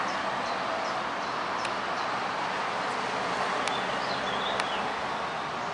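Outdoor ambience: a steady rushing background noise with small birds chirping repeatedly and a few sharper, brief bird calls.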